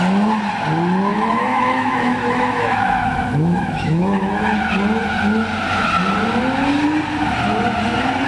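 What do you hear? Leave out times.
Drift cars' engines revving hard, the revs rising and falling over and over as the cars slide, with tyres squealing under them.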